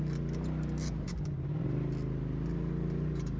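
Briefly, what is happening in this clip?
Side-by-side UTV engine running at low revs, its pitch rising and falling with the throttle as the machine crawls over a rocky trail, with frequent clattering and knocking from rocks and the vehicle's body.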